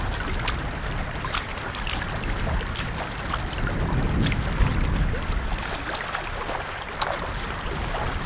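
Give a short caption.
Shallow, silty river water flowing and rippling over a sandy bed close to the microphone.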